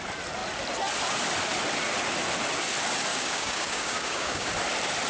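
Steady rush of sea waves, louder from about a second in.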